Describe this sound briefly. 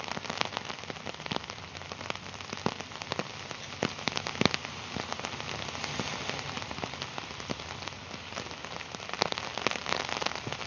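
Torrential rain falling steadily, with many separate drop hits close to the microphone.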